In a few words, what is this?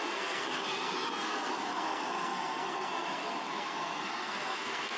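ambient noise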